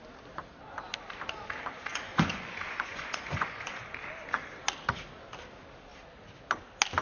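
Sharp, irregular clicks of a celluloid table tennis ball striking paddles and the table. The clicks come thickly for a few seconds with a soft swell of crowd noise under them, then a few more clicks near the end.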